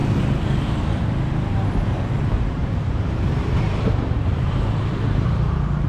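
City street traffic: motorcycle and car engines passing close by over a steady road rumble, with one vehicle passing loudest about halfway through.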